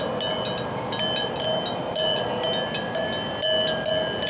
Niederrieden, Deutschland - Cows
Cows, Countryside, bells Traffik noise
Niederrieden, Germany, 7 August 2012, 07:00